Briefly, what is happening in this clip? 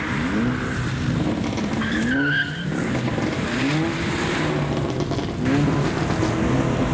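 A tuner car doing donuts.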